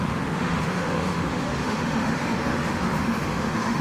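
Steady road traffic noise from passing cars on a city street, picked up by a phone's microphone.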